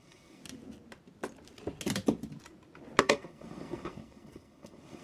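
Aluminium foil crinkling and rustling as a foil-wrapped pen is handled, with a few sharper clicks and ticks about two and three seconds in.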